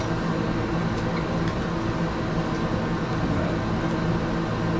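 Steady low hum of a household appliance running, with a few faint light knocks of a knife and metal measuring cup as shortening is scooped into a glass bowl.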